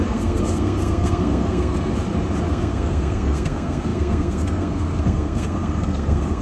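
Soft rubbing and faint scratchy ticks of fingers kneading a small ball of dough on a flour-dusted surface, over a steady low hum.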